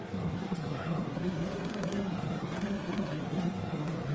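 Steady machine hum and running noise with a low drone, and two brief faint high rattles about one and a half and three seconds in.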